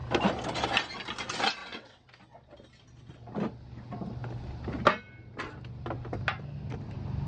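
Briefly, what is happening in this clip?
Pieces of scrap metal clinking and clanking as they are handled and knocked together, scattered sharp knocks, some with a short metallic ring, over a steady low hum.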